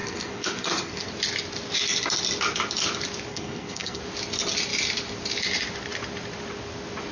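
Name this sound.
dog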